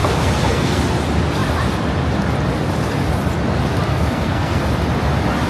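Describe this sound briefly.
City traffic on wet pavement: a steady hiss of tyres on the wet road as cars pass close. The loudest pass.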